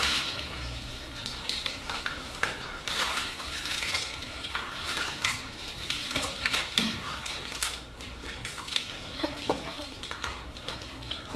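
Packaging rustling and crinkling while the many plastic connectors of a large LT5 engine wiring harness click and clatter against each other as it is unpacked and lifted. The handling clicks come irregularly over a steady low hum.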